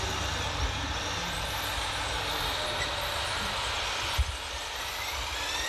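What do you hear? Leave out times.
Hydraulic pump of a radio-controlled Komatsu PC490 LC excavator model whining under load as the arm and bucket dig.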